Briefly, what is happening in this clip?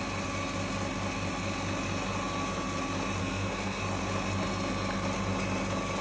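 Double-chamber maize grinding mill running steadily, grinding corn kernels fed down from its hopper, with a constant mechanical hum.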